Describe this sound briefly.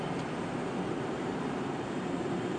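Steady flight-deck noise of a Boeing 767-300ER in flight: an even rush of air and engine noise with a low hum underneath, unchanging throughout.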